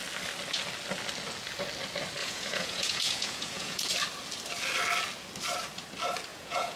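Wooden spoon scraping thick, hot gelatin-and-sugar syrup out of an enamelled pot as it pours into a parchment-lined pan, with a few light clicks. About four and a half seconds in, short scrapes of the spoon against the pot start repeating, about two a second.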